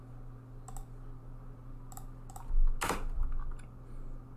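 Computer keyboard keystrokes: a few scattered key presses, the loudest a single sharp keystroke about three seconds in, over a faint steady low hum.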